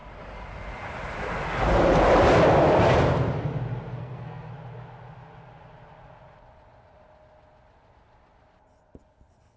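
A train going by: a rumble and rush that swells to a peak about two to three seconds in, then fades away slowly over several seconds.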